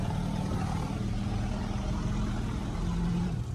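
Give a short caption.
Diesel pickup-based mud truck's engine running steadily.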